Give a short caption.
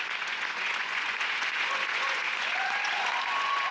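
Large theatre audience applauding.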